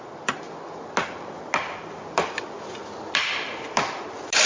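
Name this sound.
wooden poles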